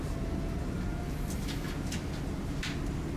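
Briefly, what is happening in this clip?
Steady low rumble of a large car ferry underway, heard inside the ship, with a few light clicks.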